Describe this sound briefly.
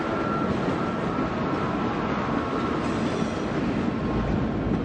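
Loaded autorack freight cars rolling past on the rails, a steady loud rumble and clatter of steel wheels over the track.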